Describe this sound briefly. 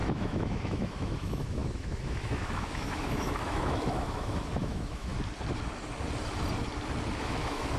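Continuous wind rush on the microphone mixed with tyre rumble and rattling from a mountain bike riding down a trail, with a faint steady hum that comes and goes.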